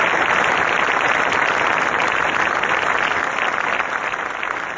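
Large crowd applauding, a dense even clatter of many hands that fades away towards the end.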